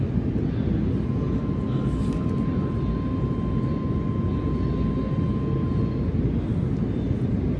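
Steady low rumble, with a faint thin tone held for about five seconds starting half a second in.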